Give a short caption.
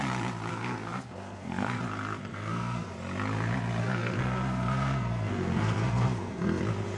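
Dirt bike engine running hard under throttle, its pitch wavering slightly up and down as it climbs.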